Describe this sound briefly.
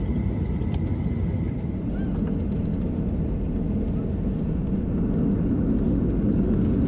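Boeing 737-800 engines heard inside the cabin from a window seat.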